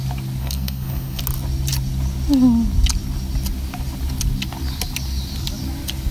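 Chopsticks clicking against the tray and crunchy raw vegetables being chewed, heard as scattered sharp clicks over a steady low hum. A short falling voice-like sound comes about two seconds in.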